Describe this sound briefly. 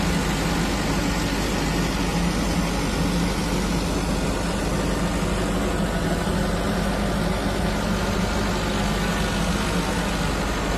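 Mahindra Powerol diesel generator set running with a steady drone.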